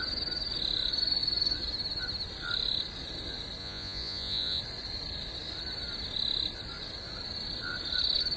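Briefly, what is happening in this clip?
Night chorus of frogs and insects: a steady high trill.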